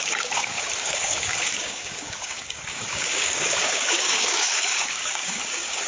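Shallow water trickling and splashing over rocks, with a hand sloshing in it; the rush of water grows louder about halfway through.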